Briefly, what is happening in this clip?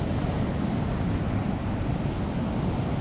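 Ocean surf breaking and washing up a sandy beach: a steady, continuous rush of waves.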